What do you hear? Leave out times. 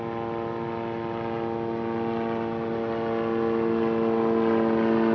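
New Holland CX820 combine harvester running as it cuts wheat: a steady machine whine made of several tones.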